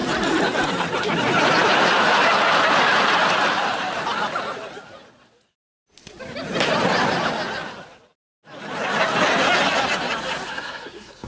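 Canned studio-audience laughter from a TV sitcom laugh track: a crowd laugh that swells and fades over about six seconds, then two shorter laugh clips, each starting after a brief dead-silent gap.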